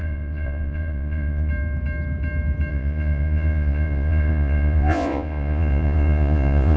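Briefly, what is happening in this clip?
Grade-crossing bell ringing steadily as a Norfolk Southern diesel locomotive approaches and passes the crossing.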